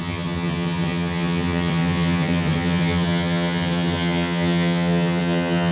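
Motorboat engine running steadily as the boat speeds past, getting louder through the clip, with a lower engine tone joining about halfway.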